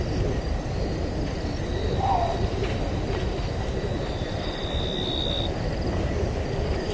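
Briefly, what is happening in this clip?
Night bush ambience: insects trilling steadily at a high pitch over a constant low rumble.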